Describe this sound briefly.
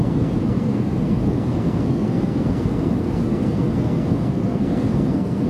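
Airbus A320-214 cabin noise during the descent: a steady rush of airflow and CFM56 engine noise heard from a window seat over the wing, low and even, with a faint steady hum.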